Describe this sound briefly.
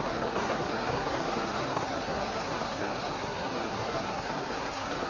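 Heavy rain falling steadily, a dense hiss of drops hitting an umbrella and the wet ground around it.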